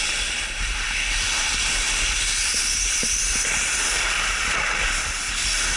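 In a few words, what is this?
snow sliding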